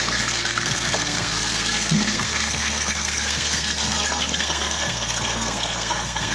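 A whole white crappie deep-frying in hot oil in a frying pan: a steady, loud sizzle and crackle as the fish first cooks. A brief knock comes about two seconds in.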